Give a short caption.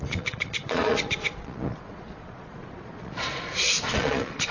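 Marten trapped in a wire-mesh box trap, hissing and chattering in short bursts of rapid clicks.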